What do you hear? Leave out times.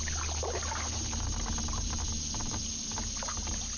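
A steady high-pitched drone of insects.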